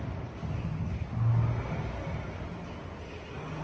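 Air rowing machine's fan flywheel whirring, swelling and easing with each stroke of the handle.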